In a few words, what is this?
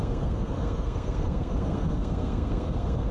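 motorcycle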